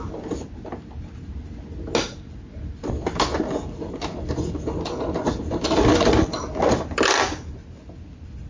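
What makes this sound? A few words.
sewing machine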